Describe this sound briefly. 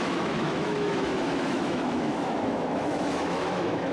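Engines of dirt-track race trucks running hard as the field goes by.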